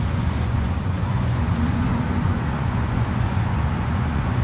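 Steady low rumble of a car idling while stopped in traffic, heard from inside the cabin.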